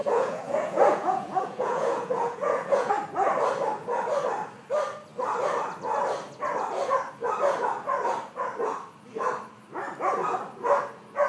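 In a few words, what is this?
dog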